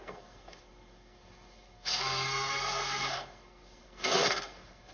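Electric motor of an enMotion automatic touchless paper towel dispenser running steadily for about a second and a half, feeding out a towel. About a second after it stops there is a short rip as the sheet is torn off.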